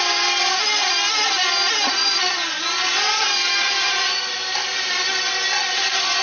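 Parrot Bebop quadcopter's propellers whirring as it hovers, a steady buzzing whine whose pitch wavers and dips briefly about two and a half seconds in.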